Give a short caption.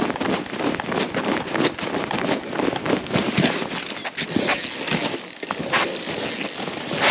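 Hurried footsteps crunching through trampled snow, one quick step after another.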